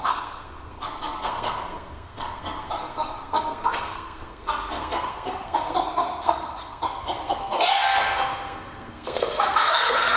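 A chicken clucking and squawking in short, repeated bursts, turning louder and more continuous for the last two seconds or so.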